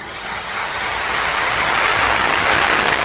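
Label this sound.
applause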